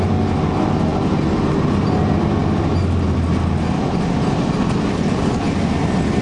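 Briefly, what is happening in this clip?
Inside a 2002 Blue Bird CS transit bus under way: the Cummins ISC inline-six diesel and Allison automatic transmission run steadily, with a thin high whine throughout.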